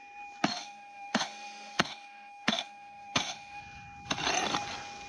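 Prospecting pick chopping into hard ground to knock out a lump over a deep gold target: five sharp strikes at an even pace, then a scraping rush of loosened dirt and one more strike near the end.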